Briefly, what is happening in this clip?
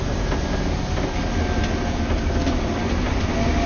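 Scania K230UB bus's DC9 five-cylinder diesel engine and ZF Ecomat automatic gearbox running as the bus drives along, heard from inside the saloon. A steady low rumble with thin whines that drift slightly down in pitch.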